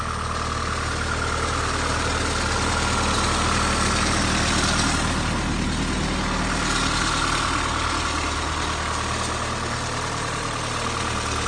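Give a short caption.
Timan Tool-Trac 245 compact tool carrier's engine idling steadily.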